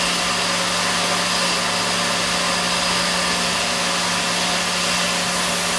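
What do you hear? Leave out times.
CNC milling machine spindle running steadily, a quarter-inch chamfer mill engraving a logo into a small metal badge pin under flood coolant: an even whir with a steady whine and coolant hiss.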